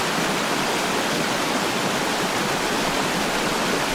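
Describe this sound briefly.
Fast-flowing stream tumbling over rocks in small cascades, a steady, even rushing of white water. It runs between close rock walls on both sides, which colour the sound.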